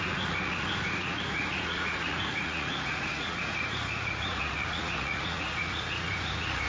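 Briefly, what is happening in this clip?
Diesel engine of an Escorts Hydra 14 mobile crane running.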